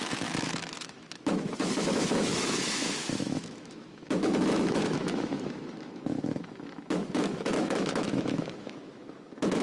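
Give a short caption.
Fireworks going off in repeated volleys.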